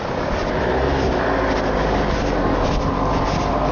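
Steady engine noise of a motor vehicle close by, swelling slightly at first and easing near the end.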